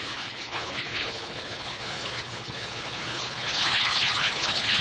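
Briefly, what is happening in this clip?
Garratt steam locomotive 6029 working past, a loud steady rumble of exhaust and running gear.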